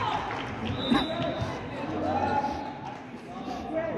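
Voices of players and spectators echoing around a school gymnasium, with one sharp volleyball impact about a second in.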